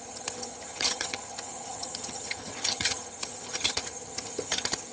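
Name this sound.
masking tape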